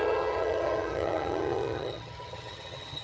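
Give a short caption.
Diesel freight locomotive's multi-tone air horn.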